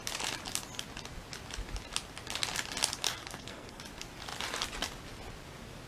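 Plastic packaging crinkling and rustling under a gloved hand, in irregular bursts with small sharp clicks.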